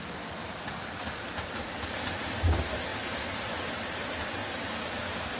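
Steady rush of a mountain creek, with one low thump about two and a half seconds in as the camper's strut-supported hatch swings open.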